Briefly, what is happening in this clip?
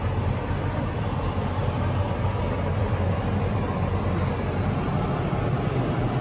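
New Holland tractor's diesel engine idling with a steady low hum, heard from inside the closed cab.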